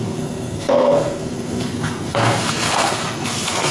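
Wooden spoon in a plastic mixing bowl: a sharp knock about a second in, then the spoon stirring and scraping through a thin liquid from a little past two seconds. The liquid is warm milk being mixed into yeast and sugar for pizza dough.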